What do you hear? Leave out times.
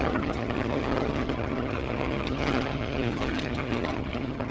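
Pivot Trail 429 mountain bike descending a fast, rocky trail: a continuous rush of tyres over dirt and rock with air noise, broken by many sharp clacks and knocks from the bike over the rough ground, and a steady low buzz underneath.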